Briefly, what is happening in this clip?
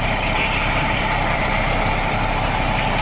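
Garbage truck's diesel engine idling steadily, a low even rumble with no revving.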